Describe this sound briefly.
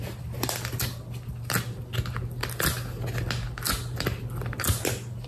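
Slime being squeezed, stretched and pressed by hand, giving sticky squelches and sharp pops and clicks.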